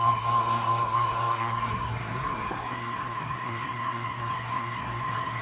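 Electric rotary-vane refrigeration vacuum pump running steadily with a low hum, evacuating an air conditioner's refrigerant lines through the low-side port to clear out air let in by a leak. A steady high whine in its sound fades about one and a half seconds in, and the hum turns rougher.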